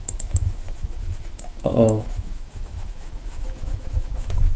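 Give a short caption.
A few scattered light clicks at a computer while the drawing pane is being cleared.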